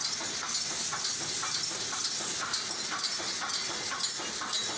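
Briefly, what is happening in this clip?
Automatic pneumatic wire mesh welding machine running: a steady hiss of compressed air under a fast, regular clatter of the machine's working strokes.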